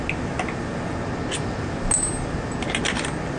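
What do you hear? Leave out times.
Scattered small clicks and taps over a steady low hiss.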